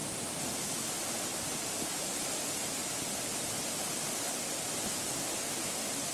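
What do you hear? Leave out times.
Steady, loud rush of the Minoo Falls waterfall, water pouring down a rock face and splashing into the pool below, even and unbroken throughout.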